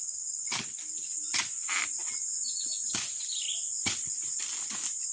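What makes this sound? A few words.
chisel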